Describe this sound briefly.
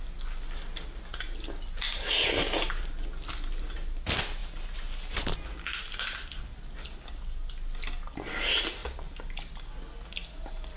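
A large tiger prawn being pulled apart by hand and eaten: the shell cracking and snapping in many sharp clicks, with several longer spells of sucking and chewing noise.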